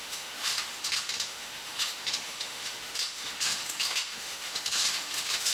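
Irregular metallic clicking and rattling, the sound of hands fumbling at the lock of a metal grille door, with a cluster of clicks about three to five seconds in.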